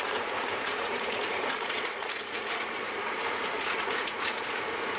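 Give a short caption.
Baking paper crinkling and rustling as it is peeled off a baked cheesecake by hand.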